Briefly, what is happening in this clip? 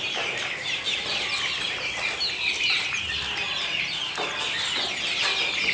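A flock of young chickens, mostly Australorps, cheeping and clucking together in a dense run of overlapping high calls.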